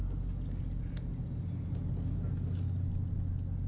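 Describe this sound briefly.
An engine running steadily with a low hum, with scattered light clicks and clinks over it.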